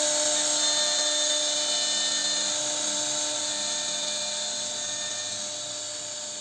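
CNC router spindle running at high speed with its bit carving a wooden panel: a steady whine over the hiss of cutting, slowly fading out.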